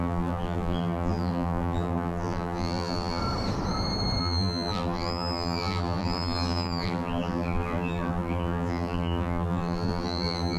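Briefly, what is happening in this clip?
Wild bird calling.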